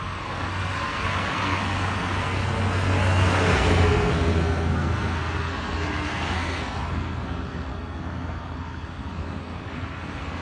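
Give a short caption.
Road vehicles passing by.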